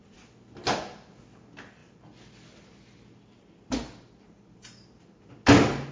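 Handling knocks as a biscuit sandwich is picked up off a paper plate and held up: three loud knocks, about a second in, near four seconds and near six seconds, the last the loudest, with a couple of faint taps between.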